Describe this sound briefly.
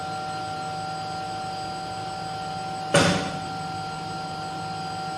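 AT225 lab melt spinning machine's winding unit running: a steady electrical hum with a few steady whining tones.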